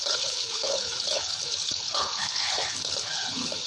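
Sliced shallots and ginger sizzling in hot oil in an aluminium wok, with a slotted metal spatula scraping and knocking against the pan several times as they are stirred.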